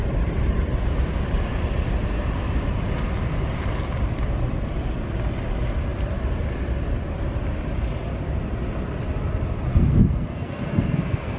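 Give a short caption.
Twin-engine jet airliner accelerating down the runway on its takeoff roll, its engine noise heard from behind, steady and slowly fading as it pulls away.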